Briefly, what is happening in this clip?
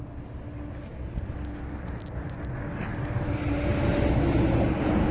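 Diesel truck engine idling steadily.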